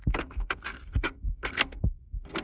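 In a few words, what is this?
keyboard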